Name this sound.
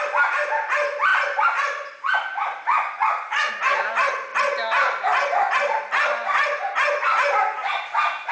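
dog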